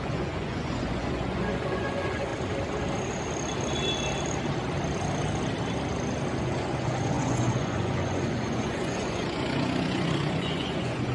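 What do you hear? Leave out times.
Busy multi-lane highway traffic: a steady mix of truck, car and motorcycle engines and tyre noise from vehicles passing below, with a few brief high-pitched squeals.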